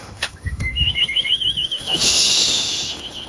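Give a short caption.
A flock of domestic pigeons taking off.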